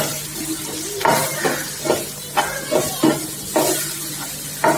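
Spatula stirring and scraping chopped tomato, onions and spice masala around a nonstick frying pan, in a series of irregular scraping strokes over a steady sizzle of frying.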